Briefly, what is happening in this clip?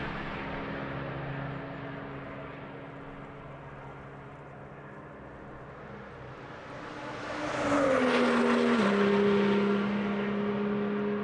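Cars passing by one at a time at speed, engines pulling hard, each one's pitch dropping as it goes past. Three come in quick succession.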